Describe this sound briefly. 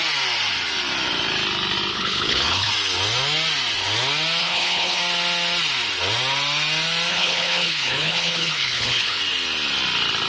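Husqvarna 395XP two-stroke chainsaw running at high revs and cutting through a sengon log.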